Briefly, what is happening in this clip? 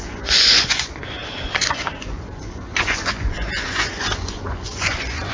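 Low steady hum of a home recording.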